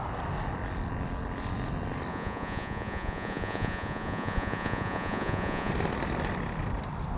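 Radio-controlled model biplane's engine and propeller running steadily as the model rolls along the runway. A faint whine rises slightly in pitch through the middle and fades near the end.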